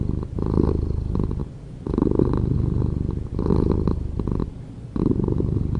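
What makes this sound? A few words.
cat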